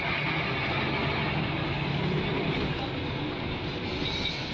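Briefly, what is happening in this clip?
Scania L94UB Wright Solar bus running under way, heard from inside the passenger saloon, with a steady whirring tone over the drivetrain noise.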